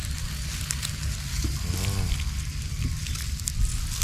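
Wind rumbling on the microphone over the faint crackle of a small straw-and-ember fire, with a brief murmured voice sound about two seconds in.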